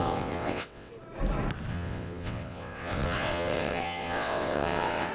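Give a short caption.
Basketball game sounds in a large gym: the ball bouncing on the hardwood court amid spectators' and players' voices, echoing in the hall.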